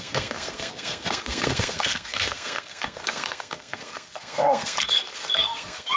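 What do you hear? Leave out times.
Great Dane puppies playing right over the microphone: paws and nails scrabble and knock on the floor and the phone in a busy, irregular patter.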